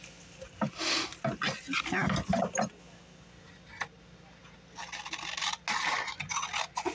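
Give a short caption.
Paper and card packaging being handled and torn: several short bursts of rustling and ripping.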